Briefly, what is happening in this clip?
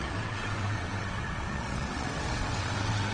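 Busy city street traffic with a steady low rumble of engines.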